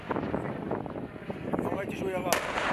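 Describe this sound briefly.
Self-propelled howitzer firing.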